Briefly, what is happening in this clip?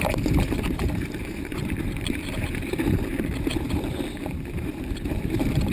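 Wind rumbling on a handlebar-mounted camera's microphone as a mountain bike is ridden over a snowy forest trail, with scattered clicks and knocks from the bike on the rough ground.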